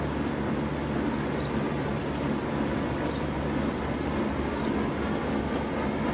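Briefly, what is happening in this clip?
1995 Bard 3-ton wall-hung heat pump starting up in cooling mode.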